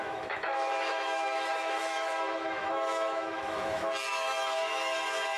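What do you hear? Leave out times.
Diesel freight locomotive's multi-note air horn blowing a string of long blasts as the train approaches.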